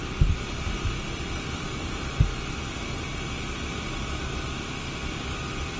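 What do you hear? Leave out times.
Steady drone of engines running with a high, wavering whine, from the fire trucks pumping water through the hoses.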